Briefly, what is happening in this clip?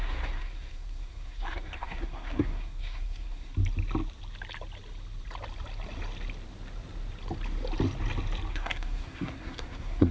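Kayak paddle strokes in shallow, weedy water: irregular splashes, drips and scrapes as the blades and the hull push through lily pads and muck.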